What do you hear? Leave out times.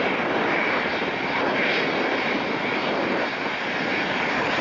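Airbus A320-214's CFM56-5B turbofan engines at taxi power: a steady rushing noise with a high whine above it that swells and fades slightly as the airliner taxis past.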